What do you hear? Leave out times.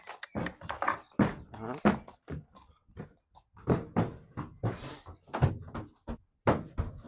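A horse's hooves knocking and thudding on a horse trailer's ramp and floor as it is loaded, in a string of irregular sharp knocks.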